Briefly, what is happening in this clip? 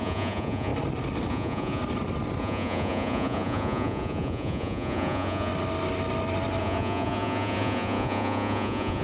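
Handheld two-stroke brush cutter (kusakari-ki) running at high revs while cutting grass, its pitch wavering slightly as it works.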